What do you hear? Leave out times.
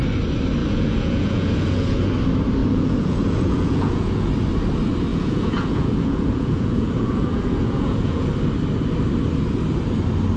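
A heavy diesel engine of earthmoving machinery running steadily with a constant low hum.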